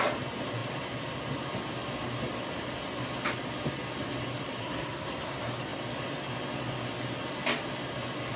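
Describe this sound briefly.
Top-loading washing machine filling its tub: a steady hiss of water running in.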